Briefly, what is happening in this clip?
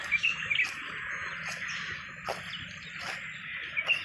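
Many birds chirping together in a steady, dense chorus.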